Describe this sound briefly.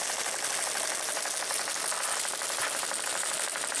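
Clevedon Steam miniature steam engine running fast on steam: a rapid, even mechanical beat with hissing steam, which is leaking past the piston rod.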